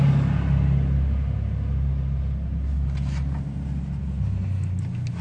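A low, steady hum that shifts down slightly about three-quarters through, with a couple of faint rustles; no hiss is heard from the kitten.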